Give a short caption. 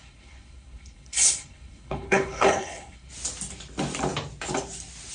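Scattered handling sounds from styling hair with a flat iron.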